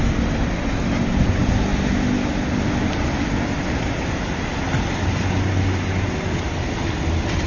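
Engine of a small wooden outrigger fishing boat running steadily as it heads out through rough water, over the wash of waves breaking on a rock breakwater and wind on the microphone.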